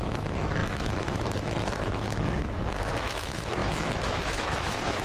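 Falcon 9 first stage's single Merlin 1D engine firing its landing burn: a steady, rough rumble full of crackle.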